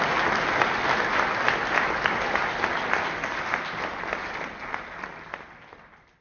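Audience applauding, many individual claps heard in the clatter, tapering off and fading out about five and a half seconds in.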